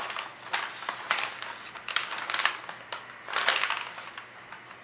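A sheet of metallic gold gift-wrap paper crinkling and rustling in irregular bursts as hands lift and fold it.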